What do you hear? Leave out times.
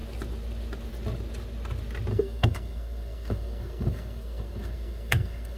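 Hands handling a maitake (hen of the woods) mushroom cluster in a steel sink: faint scattered clicks and taps with a few soft thumps, over a low steady hum.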